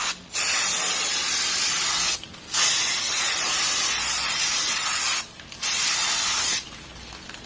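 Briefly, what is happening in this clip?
Aerosol can of brake cleaner spraying in long hissing bursts onto a rear brake hub and backing plate, broken by about six short pauses.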